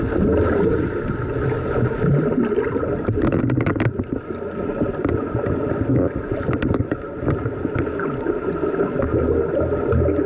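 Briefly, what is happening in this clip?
Water heard underwater in a swimming pool: a steady muffled churning of water and bubbles as finned players move and exhale around the microphone, with a few sharp clicks or knocks.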